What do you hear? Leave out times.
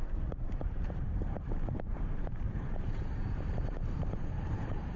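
Wind rushing over an action camera's microphone as a mountain bike rides a dirt road, with the rumble of tyres on gravel and many small clicks and rattles from the bike.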